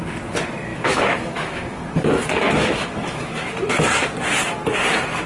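Household handling noises: four or five dull knocks and thumps with some rustling, as things are moved about and set down on a table.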